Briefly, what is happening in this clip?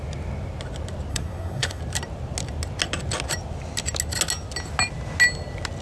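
Irregular metal clicks and scrapes as a screwdriver picks jammed wood chips out from around the drive sprocket and loosened chain of an Echo 7310 chainsaw.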